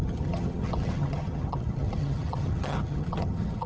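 Road noise inside a moving car: a steady low rumble, with a run of light ticks, two or three a second.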